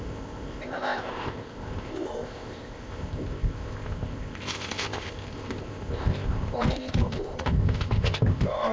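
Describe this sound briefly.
Wind buffeting the microphone and sea water washing against the side of a boat, with people's voices at times and many short clicks and knocks from fishing gear and handling on deck.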